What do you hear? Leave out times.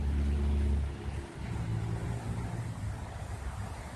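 City motor traffic.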